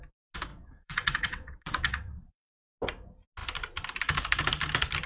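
Typing on a computer keyboard: a few short runs of keystrokes, a pause of about half a second near the middle, then a fast, steady run of keys from about three and a half seconds in.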